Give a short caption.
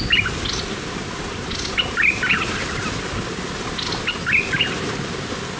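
Streak-eared bulbuls calling at a trap cage.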